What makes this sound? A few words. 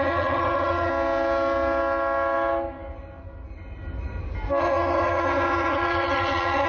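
train horn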